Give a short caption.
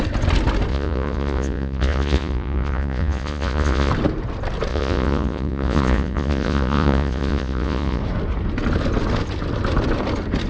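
Mountain bike rolling fast down a dirt singletrack: tyres crackling over dirt and dry leaves, with a steady stream of rattles and knocks from the bike over bumps and a heavy low rumble of wind on the camera's microphone.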